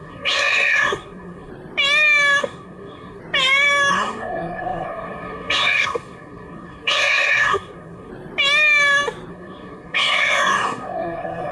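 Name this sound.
cat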